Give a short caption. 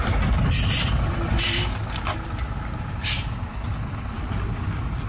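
Heavy diesel truck engine running low, with about four short, sharp hisses of air from its air brakes.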